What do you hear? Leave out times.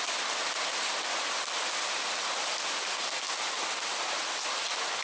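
Steady rain falling on leafy shrubs and grass: an even hiss with frequent sharp ticks of single drops landing close by.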